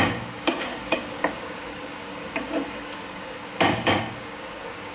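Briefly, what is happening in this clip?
Drumstick and tomato curry sizzling in a nonstick wok while it is stirred with a spatula.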